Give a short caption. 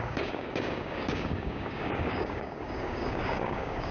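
Fireworks going off nonstop: a dense run of sharp bangs and crackling pops, one after another, some much louder than others.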